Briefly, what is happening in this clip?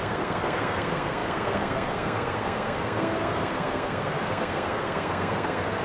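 Steady rushing noise of running water, unchanging throughout, with a few faint short tones scattered through it.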